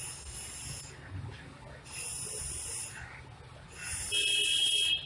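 Pencil strokes scratching across drawing paper as lines are ruled in. There is a rasping stroke about a second long roughly every two seconds, three times in all, and the third, near the end, is the loudest and has a slight squeak in it.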